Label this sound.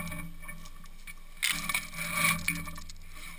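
elephant movement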